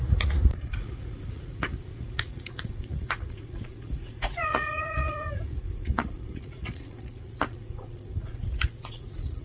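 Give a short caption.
A cat meows.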